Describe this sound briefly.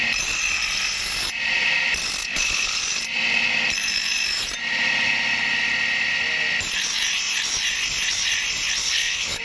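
Bench grinder's abrasive wheel grinding a steel axe blade.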